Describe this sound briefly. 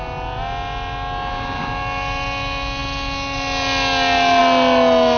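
Electric RC foam plane in flight: a HIMAX 2015-4100 brushless motor, geared 6.6:1, turning a GWS propeller cut to 9x6, giving a steady pitched whine. The pitch rises and falls several times with throttle and the plane's passes.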